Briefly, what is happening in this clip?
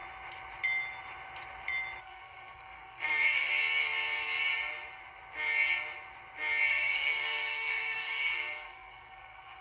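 Sound decoder of an N scale Rapido BC Rail GE C40-8M model locomotive, through its small speaker.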